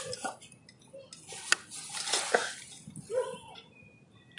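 Scattered quiet clinks and knocks of a vacuum flask and a mate gourd with a metal bombilla being handled as hot water is poured for a refill of yerba mate, with one sharper click about a third of the way in.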